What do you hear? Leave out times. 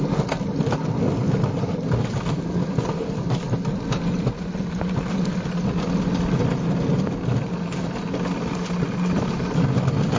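Alpine coaster bob running fast down its tubular steel rails: a steady, loud rumble from the wheels, with many small rattling clicks.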